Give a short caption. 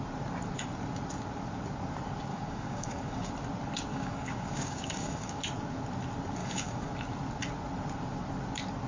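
Close-up sounds of a person eating by hand: chewing, with many scattered sharp smacks and clicks, over a steady background hum.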